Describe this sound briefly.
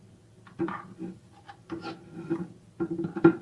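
A metal palette knife scraping and tapping as it spreads whipped cream over a sponge cake on a cardboard cake board.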